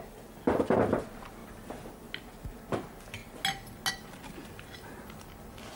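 China and cutlery clinking at a breakfast table: a louder clatter about half a second in, then a handful of sharp clinks, two of them with a short ringing note.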